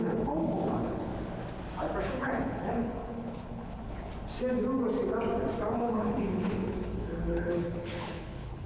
Špital chapel, Celje, Slovenia - tellings
Adolf Mlač telling his art ... chapel ambience